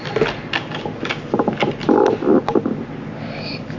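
Scattered light clicks, taps and scratches of hands handling a small glass sand-art bottle and its funnel on a plastic tray, loudest in a brief clatter about two seconds in and one sharp click just after.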